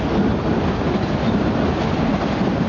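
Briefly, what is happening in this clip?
Freight train of autorack cars rolling past close by.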